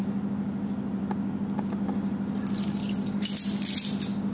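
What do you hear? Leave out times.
Gold-plated silver jewellery being handled on a velvet cloth.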